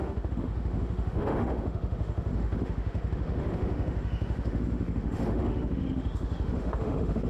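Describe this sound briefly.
Honda CBR300R's single-cylinder engine running steadily.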